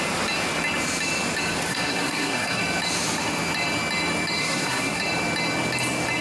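PP straw extrusion line running: a steady machine hum with rapid, regular clicking, several clicks a second, and a faint hiss about every two seconds.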